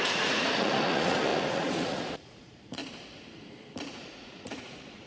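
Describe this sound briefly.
Basque pelota rally played with wooden paletas. Sharp cracks come from the ball being struck by the paddles and from it hitting the front wall, each echoing in the large indoor court.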